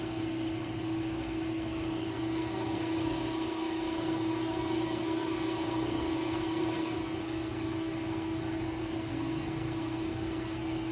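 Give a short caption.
Steady electric hum of a powered-up Arpeco 13-inch slitter rewinder, one held tone over a light whir, growing gradually louder.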